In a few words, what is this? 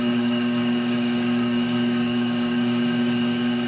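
potter's wheel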